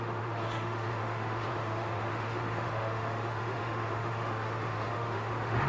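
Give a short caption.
Steady mechanical hum of a running engine or motor.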